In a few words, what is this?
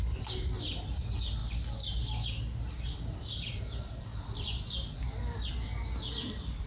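bird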